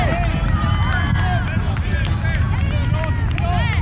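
Players and onlookers shouting and calling out on a soccer field, the voices distant and unintelligible, over a steady low rumble of wind on the microphone. A single sharp thump sounds about a second in.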